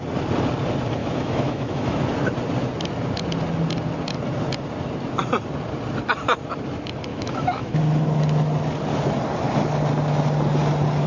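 Road, tyre and wind noise inside a car cabin at highway speed, a steady rush with a low engine drone underneath that becomes louder about eight seconds in. A few short clicks sound near the middle.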